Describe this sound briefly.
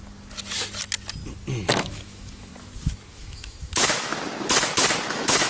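Lion X6 semi-automatic shotgun being loaded, with scattered metallic clicks.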